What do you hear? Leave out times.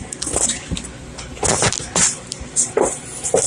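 Kittens scrabbling at an empty cardboard soda carton, claws scratching and the box rustling and scraping on carpet in irregular bursts of clicks.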